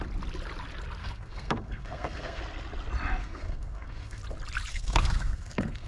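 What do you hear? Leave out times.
Paddle strokes dipping and splashing in shallow water as a small paddle craft moves out to retrieve a downed duck, over a low wind rumble on the microphone.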